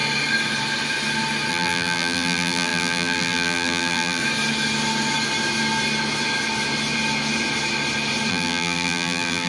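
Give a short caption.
Old geared lathe turning a truck brake drum while the tool bit cuts its inner braking surface: a steady, high-pitched machine whine of several tones over a scraping hiss from the cut.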